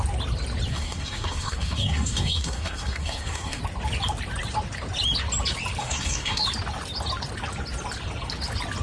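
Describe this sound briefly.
Scaly-breasted munias (spice finches) giving faint, short high chirps, scattered and coming in small flurries now and then.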